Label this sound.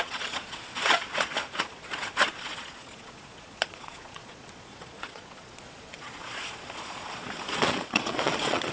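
paper crumpling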